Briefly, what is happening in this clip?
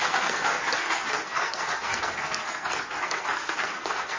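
Audience applauding.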